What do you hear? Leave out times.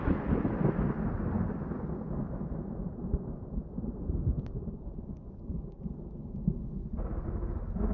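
Thunder after a close lightning strike, rolling away into a low rumble.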